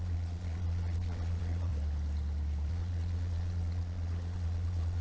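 Inboard engine of a Kent 28 Launch motorboat running steadily under way, a constant low drone heard from on board.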